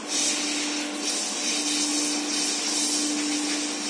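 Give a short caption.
Steady workshop machinery noise in a PVC shutter factory: a whirring hum with a faint steady tone.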